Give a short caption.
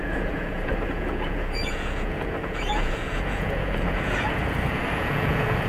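A large vehicle's engine and tyres on wet road, heard from inside the cab while driving.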